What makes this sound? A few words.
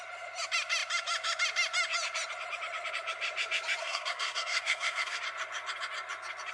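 birds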